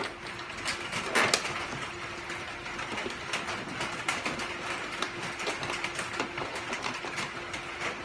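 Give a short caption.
Irregular clicks and taps of metal bolts and wing nuts being handled and fitted into the seams of a two-piece concrete bench leg mold. Under them is a faint steady hum.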